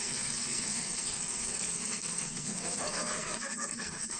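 Butter and pav bhaji sizzling with a steady hiss on a hot flat iron tawa.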